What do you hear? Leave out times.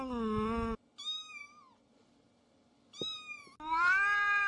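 A cat yowling in long, drawn-out wails that slide down in pitch.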